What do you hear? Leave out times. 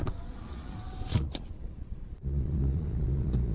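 Low rumble of a car.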